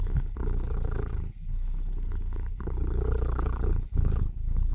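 Kitten purring, a low rough pulsing that comes in stretches of about a second with short breaks between them.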